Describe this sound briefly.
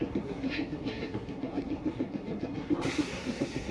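Fukui Railway train standing still, heard from inside the car: a steady low drone with a fast pulse from its onboard equipment.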